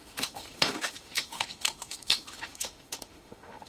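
Close-miked chewing: wet mouth clicks and lip smacks at an irregular pace of a few a second, with one firmer knock about two and a third seconds in.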